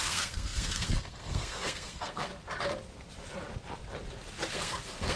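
Steel sectional drain-cleaning cable being handled and pushed into a drain cleanout by hand: irregular scraping and rustling with scattered clicks.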